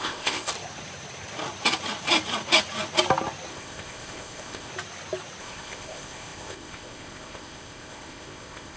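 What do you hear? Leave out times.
A long knife chopping into a green bamboo pole.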